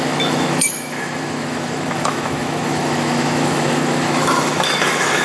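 Large American engine lathe's motor running with a steady hum while its drive has come out of gear, with metallic clinks of steel pieces handled on the headstock; one sharp ringing clink about half a second in.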